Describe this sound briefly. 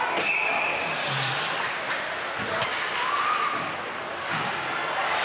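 Ice hockey play at the rink: repeated thumps and slams of the puck and players against the boards and glass, with clatter of sticks and scattered shouts from players and crowd.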